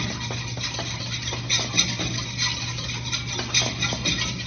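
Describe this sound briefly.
Wire whisk stirring a thin liquid sauce in a stainless steel mixing bowl: rapid, continuous light scraping and clinking against the metal, with a steady low hum underneath. The sauce is being mixed until the honey at the bottom dissolves.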